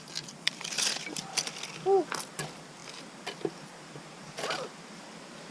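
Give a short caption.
Crumpled paper towel rustling and pine kindling sticks clicking and knocking as they are handled, in a few short bursts, while tinder is lit in a brick rocket stove.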